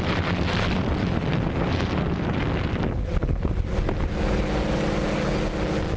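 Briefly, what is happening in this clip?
DJI quadcopter's motors and propellers whirring, heard through the camera it carries, with wind rushing over the microphone.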